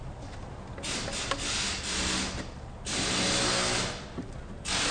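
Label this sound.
power tool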